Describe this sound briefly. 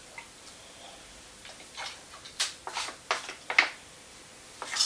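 A stick knocking and scraping against a plastic jug of indigo dye vat as cloth is worked in the liquid.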